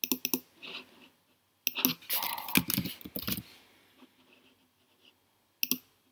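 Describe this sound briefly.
Computer mouse clicks and keyboard typing: scattered single clicks.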